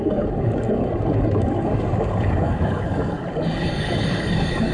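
Underwater rumble and gurgling of scuba divers' exhaled air bubbles rising through the water. Near the end a higher hiss with thin whistling tones sets in.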